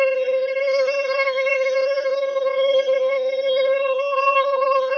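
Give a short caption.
ASC T-121 outdoor warning siren sounding a steady tone at one unchanging pitch, loud and without a rise or fall.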